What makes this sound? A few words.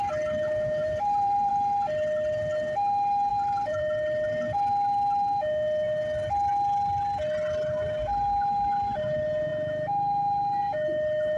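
crossing alarm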